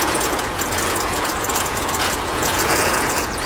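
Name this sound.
toy motor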